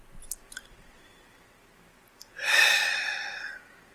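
A man sighing: one long breathy exhale about two and a half seconds in that trails off, after a few faint clicks.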